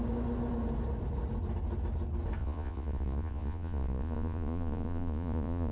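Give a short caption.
V8 engine of a 1983 Ford Ranger drag truck running loudly, heard from inside the cab.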